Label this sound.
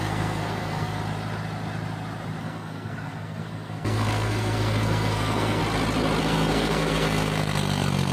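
tractor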